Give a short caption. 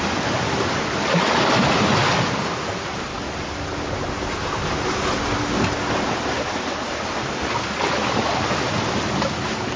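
Sea waves washing in along the shore.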